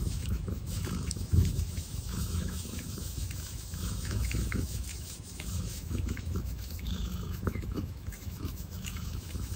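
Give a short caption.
Male calico cat purring faintly in a steady low rumble while hands rub its cheeks and head, with a soft rustle of fur.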